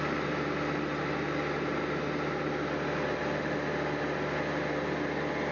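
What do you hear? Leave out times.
Light aircraft's engine and propeller running steadily, heard from inside the cabin: an even drone with several steady tones and no change in pitch or level.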